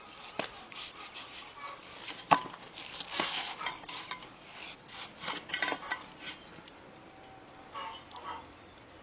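Hands working ground spice into raw pork in an enamel basin: soft wet rubbing and handling of the meat, with a few sharp clinks of enamelware, the loudest about two and a half seconds in.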